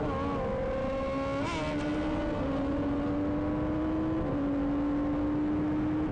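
Motorcycle engine pulling under way, its pitch climbing slowly and dropping back several times at gear changes, over a steady rushing noise.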